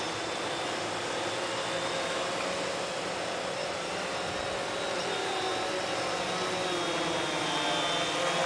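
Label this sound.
quadcopter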